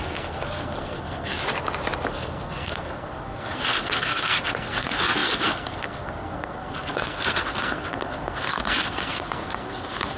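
Blades shaving wood by hand: a few faint drawknife strokes along a wooden saw-frame pole, then a knife whittling a small piece of wood in a run of short, scratchy slicing strokes that peel off curled shavings, with a few sharp clicks near the end.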